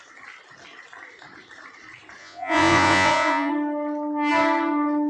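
A Mumbai suburban local train's horn sounds loudly about two and a half seconds in, a chord of several steady tones, with a second blast starting about two seconds later. Before it there is the general noise of a crowd on the platform.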